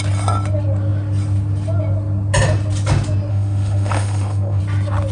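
Ceramic plates being handled and set down on a countertop, with a couple of clinks about two and a half seconds in, over a steady low hum.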